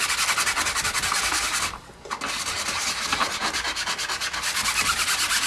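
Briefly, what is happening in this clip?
Sanding sponge rubbed in quick back-and-forth strokes along a 3D-printed plastic stalk, a dry scratchy rasp.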